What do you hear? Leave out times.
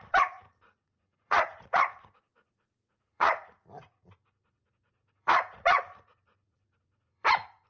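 A dog barking: about a dozen short, sharp barks, many in quick pairs, with dead silence between them.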